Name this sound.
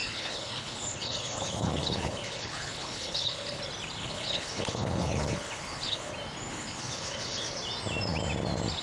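snoring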